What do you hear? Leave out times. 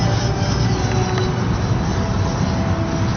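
Radio-controlled scale model F-16 jet flying overhead, its engine a steady high-pitched whine.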